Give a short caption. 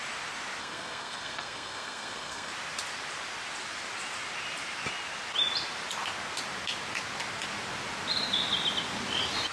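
Forest ambience: a steady hiss with short bird chirps now and then, and a few sharp clicks and taps of tableware at a camp table.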